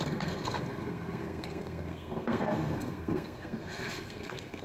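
Potato slices being stirred with a spatula in a steel pot of water: soft sloshing with a few light knocks against the pot.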